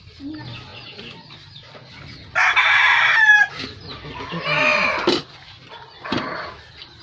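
Rooster crowing: a long crow about two and a half seconds in that ends on a falling note, followed by a second crow about four and a half seconds in.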